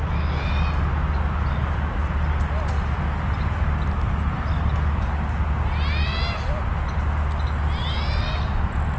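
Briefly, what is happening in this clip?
Steady wind rumble on a moving camera's microphone over the rolling noise of a bicycle on a paved path.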